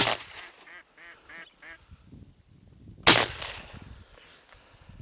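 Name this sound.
shotgun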